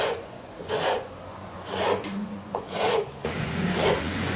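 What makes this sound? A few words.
hand file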